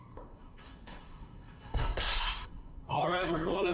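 A plate-loaded EZ curl bar set down on the floor: one loud metal clank with a short ringing tail about two seconds in, after which a man's voice is heard.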